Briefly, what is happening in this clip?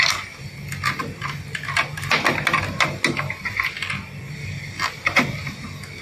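Scattered sharp clicks and light rattles of plastic wire connectors and cable bundles being handled on a TV main board, with short flurries of quick clicks now and then.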